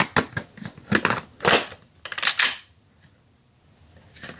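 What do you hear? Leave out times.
Plastic clicking and rattling of a brick-built Lego toy gun being handled and worked: a few faint clicks.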